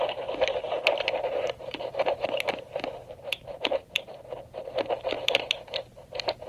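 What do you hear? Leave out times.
Amplified metallic scratching and rapid ticking of a lock pick probing the magnetic rotors of an EVVA MCS lock held under a tension wrench.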